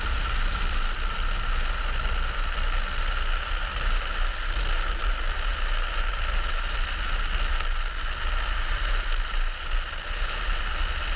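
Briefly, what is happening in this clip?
Steady rush of wind buffeting a helmet-mounted camera, over the rumble of a speed trike's wheels rolling fast on asphalt on a downhill run.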